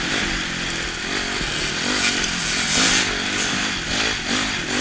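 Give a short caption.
Dirt bike engine revving up and down as the bike is ridden over a rocky trail.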